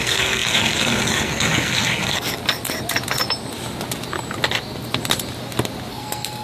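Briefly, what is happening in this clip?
Camp coffee gear being handled: clinks and clicks of metal cups, a portable espresso press and coffee containers being set down and opened.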